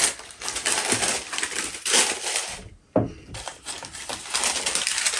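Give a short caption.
Tissue and paper packing crinkling and rustling as sneakers are lifted out of their box and the paper stuffing is pulled out of them, in bursts.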